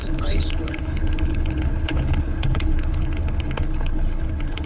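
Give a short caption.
Car cabin noise heard from a dashcam as the car drives slowly: a steady low rumble of tyres and engine, with scattered sharp clicks and rattles.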